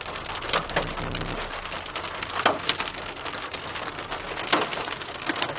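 Hail and rain drumming on a car's roof and windshield, heard from inside the cabin: a dense patter broken by many sharp, irregular strikes.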